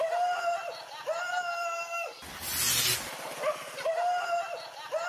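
A frightened dog crying out in a run of high, drawn-out yelps, each held about half a second to a second. A loud hissing burst with a low rumble under it comes near the middle.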